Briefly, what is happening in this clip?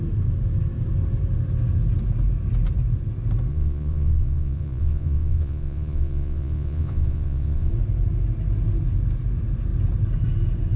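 Steady low rumble of a car on the move, with no speech over it.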